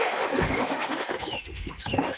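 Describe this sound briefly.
Water splashing and sloshing as a muddy toy gun is washed clean by hand, in a run of uneven splashes and scrubbing knocks.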